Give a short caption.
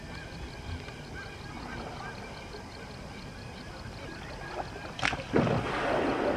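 Waterside ambience with many small bird calls repeating throughout.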